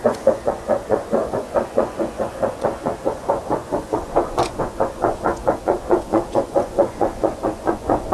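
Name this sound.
steam locomotive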